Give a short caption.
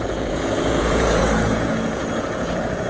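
Yamaha dual-sport motorcycle running at low speed while being ridden, its engine hum mixed with wind and road noise.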